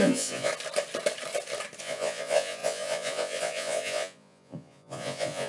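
Wooden spoon beating margarine and sugar in a plastic mixing bowl by hand, creaming them to a creamy consistency: rapid scraping and knocking strokes against the bowl. The strokes stop a little under four and a half seconds in, then come back for about a second.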